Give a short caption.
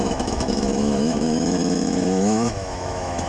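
Yamaha YZ125 two-stroke dirt bike engine being ridden hard, its pitch climbing steeply and dropping back again and again as the throttle is opened and closed and the gears are changed.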